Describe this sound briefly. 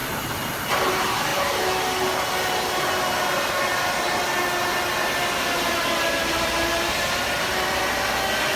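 Sawmill's boiler-mounted steam engine running: a steady hiss of steam with a wavering machine whine.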